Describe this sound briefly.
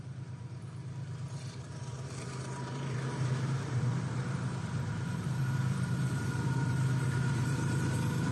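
GEU-40 diesel-electric locomotive approaching at the head of a passenger train, its engine running with a steady low drone that grows steadily louder as it nears.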